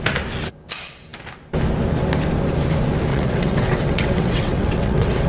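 Hydrangea stems, leaves and a plastic flower sleeve rustling and crinkling as the flowers are handled into a glass vase, with light clicks and taps. A steady low hum comes in about one and a half seconds in.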